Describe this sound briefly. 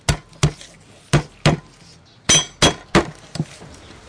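Cleaver knocking against a thick wooden chopping board as garlic cloves are crushed and cut.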